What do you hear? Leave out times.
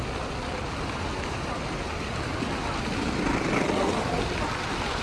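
Steady outdoor noise from a plaza fountain's splashing water jets and wind on the microphone, with a low rumble underneath.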